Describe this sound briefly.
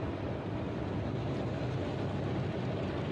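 Automatic rollover car wash heard from inside the car cabin: a steady rush of water spraying and running over the car's body and glass, with the wash machinery running.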